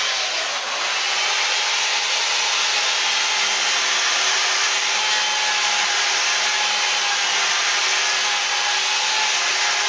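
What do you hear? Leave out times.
Stihl electric chainsaw running and cutting into a wooden log, its motor pitch wavering as the chain bites into the wood.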